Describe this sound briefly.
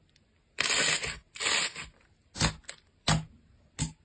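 Hands squeezing, pressing and pulling slime, giving sticky crackling and tearing sounds.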